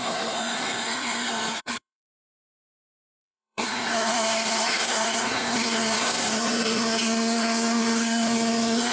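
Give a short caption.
A motor runs with a steady hum and several whining tones.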